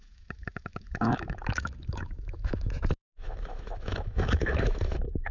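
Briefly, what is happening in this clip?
Underwater sound picked up by a submerged action camera: gurgling, bubbling water with many small clicks and crackles that come in bursts.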